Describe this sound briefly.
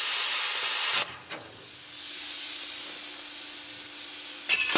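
Plasma cutter hissing as it cuts through a dishwasher's sheet-metal frame, in several long runs with short breaks where the trigger is released.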